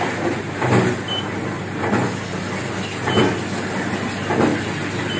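IFB Neptune VX dishwasher running, a steady hum of its pump and water spraying inside, with a swell roughly every second and a bit. Three faint short high beeps sound over it.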